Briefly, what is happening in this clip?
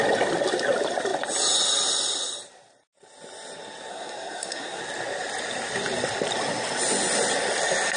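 Underwater sound of a scuba diver breathing through a regulator.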